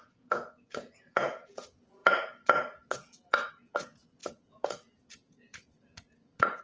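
Wooden pestle pounding in a clay mortar, knocking about twice a second with a short lull near the end, as ingredients are pounded for a spicy Lao-style salad.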